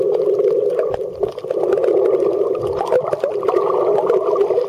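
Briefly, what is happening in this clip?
Muffled underwater sound heard through a submerged camera: a steady dull watery rush with scattered faint clicks.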